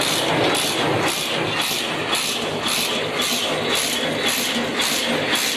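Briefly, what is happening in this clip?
Single-strand barbed wire making machine running at speed: a steady mechanical clatter of gears and the barbing head, repeating in a fast, even rhythm as it twists barbs onto the line wire.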